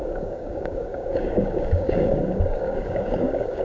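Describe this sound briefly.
Muffled underwater noise picked up by a camera in a waterproof housing moving through a river.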